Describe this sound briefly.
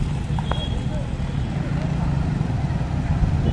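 Backhoe loader's diesel engine running steadily with a low hum while its front bucket pushes gravel into potholes.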